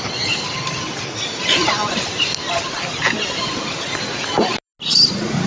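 Outdoor ambience with faint high chirping calls and a few light clicks. The sound drops out completely for a moment about four and a half seconds in, then returns with sharper high-pitched sounds.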